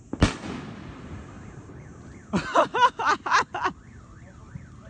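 A firework bang about half a second in, followed by a car alarm cycling through its tones: a loud burst of warbling pitched blasts, then a tone sweeping up and down several times a second.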